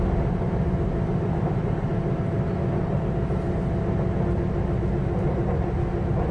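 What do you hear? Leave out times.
Sotetsu 9000 series electric train heard from inside the car.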